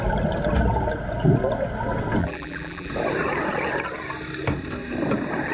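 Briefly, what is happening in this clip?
Water sloshing and gurgling, with small bubbling glides.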